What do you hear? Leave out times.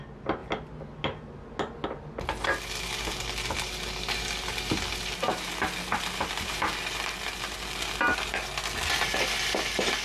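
A metal spoon clicks against a glass container as a starch-thickened sauce is stirred.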